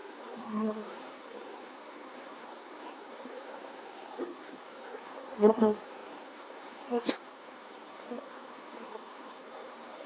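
Honeybees humming steadily around an open nucleus hive as a frame covered in bees is lifted out and held up. A few brief knocks come between about five and a half and seven and a half seconds in.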